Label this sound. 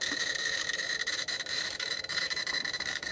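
Geiger counter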